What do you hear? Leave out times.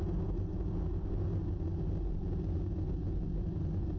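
A low, steady droning rumble that slowly fades out.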